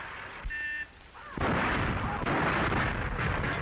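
12-inch railway howitzer firing: a sudden loud blast about one and a half seconds in, followed by a long spread-out rumble that carries on for over two seconds.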